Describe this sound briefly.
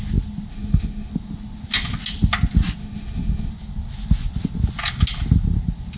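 Hand ratchet clicking in short runs of quick clicks, with pauses between, as a bolt is turned with a socket on an extension, along with low knocks and rubbing from handling the tool.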